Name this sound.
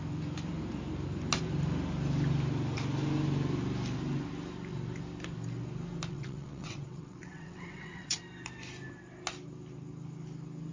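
cutlery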